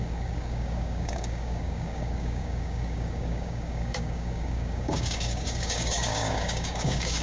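Aluminium foil crinkling as a foil pack of potatoes is folded up, starting about four and a half seconds in, with a couple of knocks. Before it a sharp click, and under it all a steady low hum.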